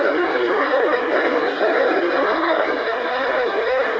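CB radio receiving a crowded band during rough skip conditions: loud static with several garbled, warbling voices talking over one another. A steady tone runs under it and stops about three seconds in.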